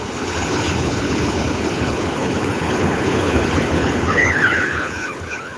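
Ocean surf washing onto a beach, a steady rushing wash that swells and eases, with some wind on the microphone. From about four seconds in, a high wavering cry sounds over it.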